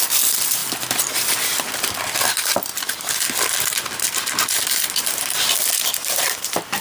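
Foil-wrapped trading card packs crinkling and rustling as they are pulled out of a hobby box and stacked by hand, with many light clicks and taps as the packs knock together. One sharper click comes about two and a half seconds in.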